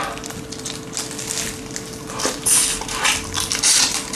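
Close-up eating sounds: irregular crunching and biting of soy-marinated raw shrimp, mixed with the crinkle of disposable plastic gloves, busier in the second half.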